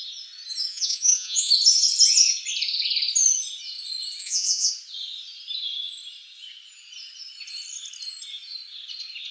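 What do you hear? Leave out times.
A dense chorus of many birds singing at once: overlapping high chirps, quick whistled glides and fast trills, swelling and fading in loudness.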